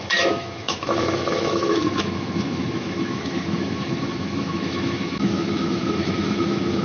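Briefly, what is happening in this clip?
Beef curry being stirred in a metal pot.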